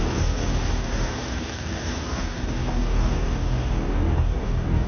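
C6 Corvette Z06 V8 engines idling up close with a steady low rumble.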